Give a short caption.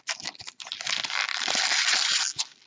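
Foil trading-card packs being ripped open and crinkled by gloved hands, with crackling and clicks from handling the wrappers and cards.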